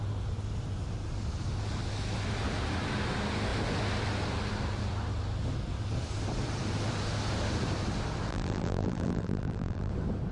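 Small open sightseeing boat under way: its engine runs at a steady low hum while water rushes along the hull and wind buffets the microphone, the rushing growing louder through the middle.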